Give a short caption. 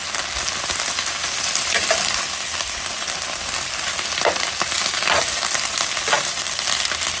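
Bok choy sizzling steadily in a hot frying pan while it is stir-fried.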